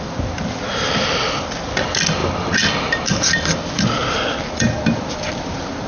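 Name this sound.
valve spring compressor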